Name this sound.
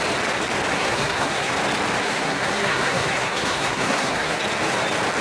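firecrackers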